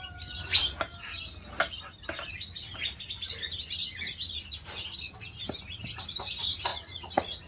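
Many small aviary birds chirping and twittering at once, a dense overlapping chorus. A few sharp knocks cut through it, the loudest about half a second in, as cut papaya is set down and handled on a wooden table.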